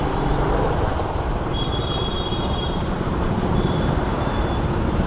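Steady road noise of a two-wheeler riding in city traffic: engine hum, wind and surrounding vehicles blended into an even, low-heavy din.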